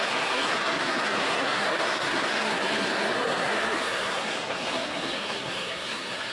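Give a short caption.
A car passing slowly along a dirt forest track.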